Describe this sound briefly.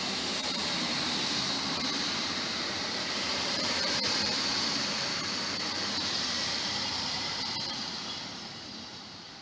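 Two coupled diesel railcars of the Regio-Shuttle RS1 type passing by on the track.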